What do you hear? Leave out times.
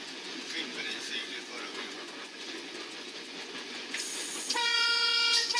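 Horn of a moving passenger train heard from inside the cab, sounded in five blasts, the fourth one short, over the steady running noise of the train on the rails.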